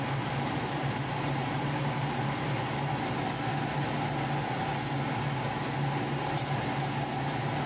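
Steady, loud machine hum with a low drone and a higher tone underneath, unchanging throughout, with a few faint clicks of metal tongs against the stainless pot.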